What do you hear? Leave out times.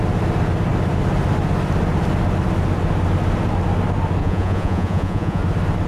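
A tour boat's engine running with a steady low hum, under wind on the microphone and water rushing past the hull.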